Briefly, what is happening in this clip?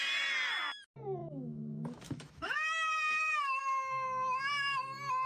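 A cat yowling in long, drawn-out caterwauls: a falling cry.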